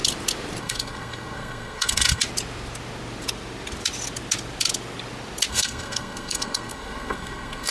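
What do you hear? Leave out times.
Irregular light clicks, ticks and scrapes of hands laying thin aluminium coil wire back and forth across a glued film membrane stretched on a frame, with a few louder taps against the frame.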